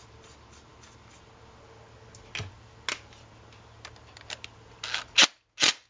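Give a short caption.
Small metal clicks and taps as a Honda GCV160 carburetor's float bowl and bowl bolt are fitted by hand.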